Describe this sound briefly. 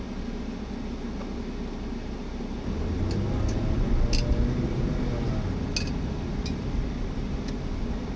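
Car engine and road noise heard from inside the cabin while driving.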